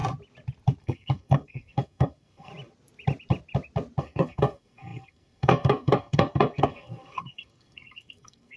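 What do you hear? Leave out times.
A duckling pecking crumbs off a plastic plate.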